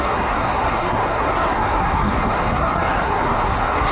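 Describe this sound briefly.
Distant bird calls.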